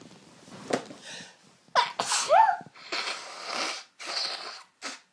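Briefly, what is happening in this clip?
A woman's hay-fever sneeze fit with half-stifled sneezes.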